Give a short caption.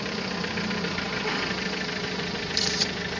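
Mitsubishi Pajero 2.5 turbodiesel engine heard faintly from a distance as the 4x4 crawls off-road.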